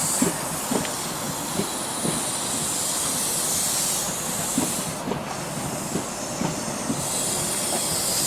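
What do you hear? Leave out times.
A Class 43 HST's Mark 3 Pullman coaches rolling past as the train pulls out of a station, with a steady hiss and wheels clicking over the rail joints.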